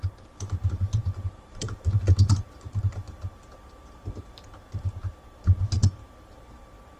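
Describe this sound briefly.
Typing on a computer keyboard.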